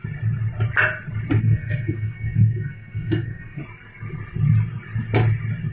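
Samosas deep-frying in hot oil in a metal kadai with a steady sizzle, while a metal slotted spoon turns them and clinks against the pan several times, the sharpest clink about half a second in.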